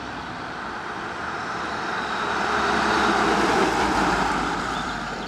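1957 Chevrolet Bel Air convertible driving past, its engine and tyre noise growing louder to a peak just past the middle and then fading away.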